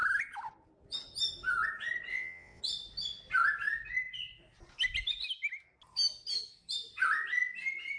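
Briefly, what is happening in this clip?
White-rumped shama of the Bornean white-crowned race singing energetically. Phrases of fast, rattling repeated notes alternate with higher sharp whistles and chips, with short breaks between phrases.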